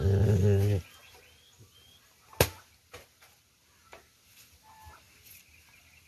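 A Rottweiler growls low for about a second near the start. Then comes one sharp knock, followed by a few lighter taps.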